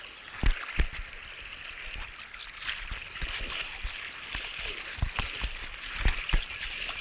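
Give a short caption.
Seawater sloshing and splashing against a surfboard, close to a board-mounted camera, with frequent sharp slaps of water at irregular intervals over a steady hiss.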